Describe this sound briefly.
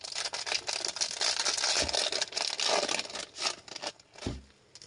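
A foil card pack being torn open and crinkled by gloved hands.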